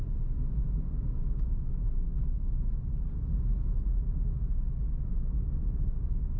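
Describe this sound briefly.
Steady low rumble of road and engine noise inside the cabin of a Suzuki Ertiga driving along a wet road.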